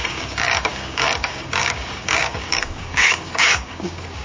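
Hand ratchet with a 6 mm Allen (hex) bit backing out a motorcycle's rear brake master cylinder mounting bolt, the pawl clicking in short rasps on each return stroke, about two a second, stopping about three and a half seconds in.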